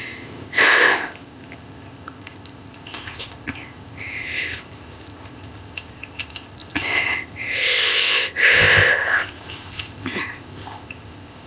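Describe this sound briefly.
A person breathing hard through a burning mouth after eating an extremely hot chili chip.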